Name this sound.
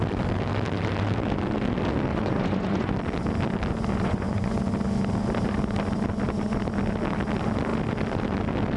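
drone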